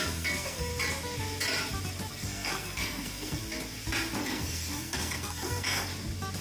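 Sliced onions sizzling as they fry in ghee in a pan on a gas stove. A metal spatula stirs them, scraping and knocking against the pan a few times a second.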